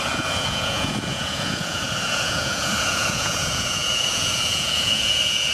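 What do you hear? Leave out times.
The electric fan motor of a homemade RC jet boat runs with a steady high whine and the rush of its ducted fan. The pitch shifts up and down a few times as the throttle changes. Water sprays from the jet.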